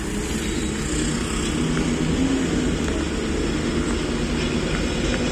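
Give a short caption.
WDM3A diesel-electric locomotive approaching from a distance with its train, a steady low engine drone that grows slightly louder.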